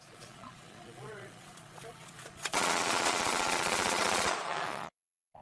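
A pistol fired fully automatic: one loud, continuous burst of rapid shots lasting nearly two seconds, starting about three seconds in, after a quieter stretch with faint voices.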